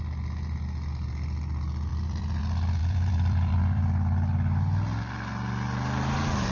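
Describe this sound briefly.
1930 Ford Model A hot rod's engine accelerating.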